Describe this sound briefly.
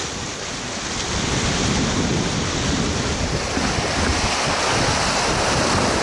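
Rushing whitewater on a river, with wind buffeting the microphone.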